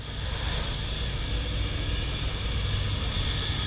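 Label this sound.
airplane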